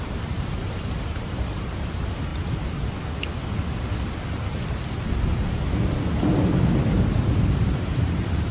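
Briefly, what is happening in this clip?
Steady rain falling, with a few single drops ticking out sharply.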